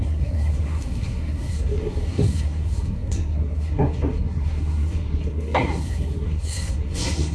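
Glass mixing bowl held upside down and shifted on a plastic cutting board as sourdough slides out of it: several light knocks and scrapes, the loudest near the end.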